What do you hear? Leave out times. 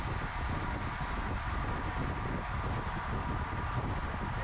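Steady wind rushing and buffeting over the microphone of a camera mounted on a road racing bicycle at race speed, with a faint steady whine underneath.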